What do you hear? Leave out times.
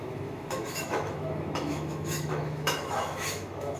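Metal spatula stirring in a metal kadai, knocking and scraping against the pan in a string of sharp clinks.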